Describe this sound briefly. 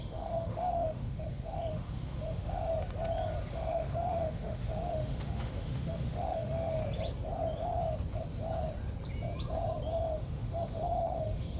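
Spotted doves cooing, one phrase after another in a steady run, with small birds chirping high above them.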